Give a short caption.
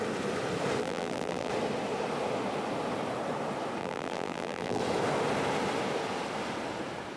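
Surf breaking on a sandy beach.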